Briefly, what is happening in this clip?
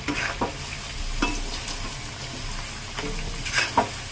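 Food sizzling in a hot pan while a spoon stirs and scrapes through it, with scattered clicks of the spoon on the pan.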